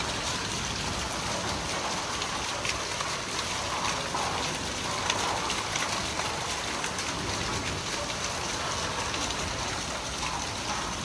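Steady heavy rain falling: an even hiss with many small scattered drop taps.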